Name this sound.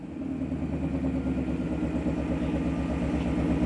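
car exhaust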